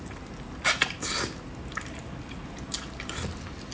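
Wet mouth sounds of eating braised meat off the bone: lip smacks, sucking and chewing, with a cluster of sharp wet clicks about a second in.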